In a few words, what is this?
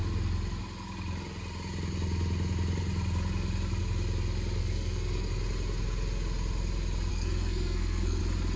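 motorcycle engine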